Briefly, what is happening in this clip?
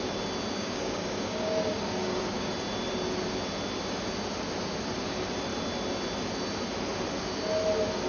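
CNC milling machine's high-speed spindle cutting industrial modelling clay.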